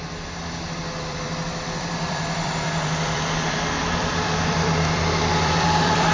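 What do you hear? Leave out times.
Chiltern Railways Class 168 diesel multiple unit moving off past the platform. Its underfloor diesel engines run with a steady drone that grows steadily louder as the carriages go by.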